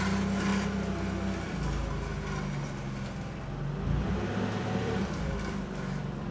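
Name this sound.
forklift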